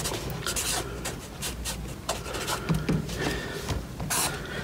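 Black felt-tip marker writing on paper: faint, scratchy strokes in quick succession as letters are formed, with one longer stroke about four seconds in.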